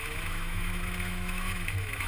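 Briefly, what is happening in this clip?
Wind buffeting the microphone of a camera mounted outside a stock automatic 2007 Ford Focus driven hard through an autocross course. Under the buffeting, engine and tyre noise swells louder in stretches, and the engine's pitch rises and falls.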